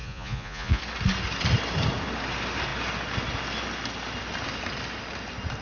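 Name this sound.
applause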